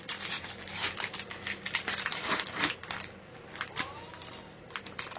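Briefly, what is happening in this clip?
Foil-lined Magic: The Gathering booster pack wrapper crinkling in the hands and being torn open.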